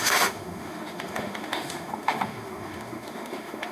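Typing on a computer keyboard: two louder knocks at the start, then scattered faint key taps.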